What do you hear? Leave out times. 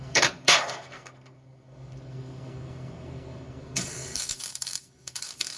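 A wire-feed welder laying a bead on the steel frame horn of a 1970 Buick Riviera.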